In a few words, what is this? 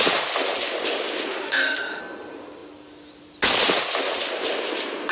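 rifle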